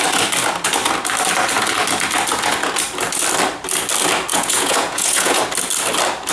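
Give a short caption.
Fast typing on a mechanical keyboard with round typewriter-style keycaps: a dense run of sharp key clicks.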